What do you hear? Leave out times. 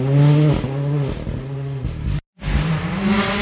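Ford Fiesta rally car driven hard on gravel.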